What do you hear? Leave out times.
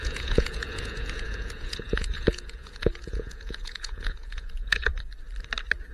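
A skier's run through deep powder: wind rushing and buffeting over the camera microphone, with frequent sharp clicks and knocks from skis, gear and brushed branches.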